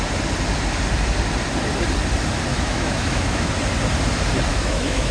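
Steady rushing of a waterfall pouring over rocks into the sea, with a strong low rumble underneath.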